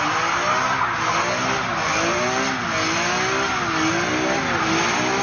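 A car drifting: its tyres squeal steadily while the engine revs, its pitch rising and falling about once a second.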